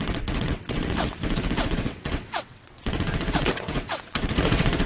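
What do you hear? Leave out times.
Bursts of rapid automatic gunfire, shot after shot in quick succession, broken by a few short pauses.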